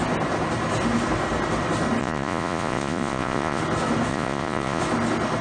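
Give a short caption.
Wipes production-line machinery running: a steady mechanical din of rollers, cutters and conveyors, with a constant hum and a fast, even clatter of small clicks.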